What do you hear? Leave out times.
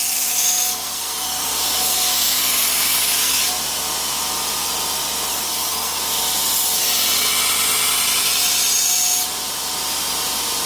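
Belt grinder running while a steel knife blade is ground against the abrasive belt.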